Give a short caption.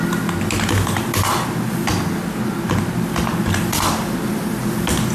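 Computer keyboard being typed on: scattered, irregularly spaced key clicks over a low steady hum.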